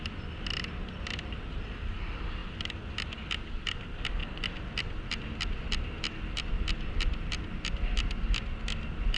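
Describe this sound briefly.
Sharp plastic clicks from the front mechanism of a Lego Technic halftrack model being worked by hand: a few scattered clicks.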